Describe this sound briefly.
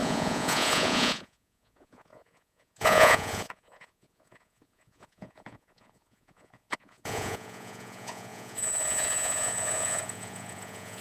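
Benchtop bandsaw running and crosscutting a wooden dowel into short bench-dog lengths, with louder stretches where the blade goes through the wood.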